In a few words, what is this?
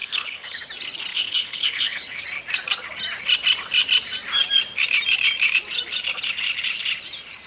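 bird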